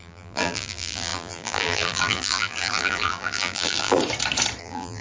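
Chopped tomato pieces tipped from a bowl into water in an aluminium pressure cooker, splashing and plopping in an irregular string of small splashes.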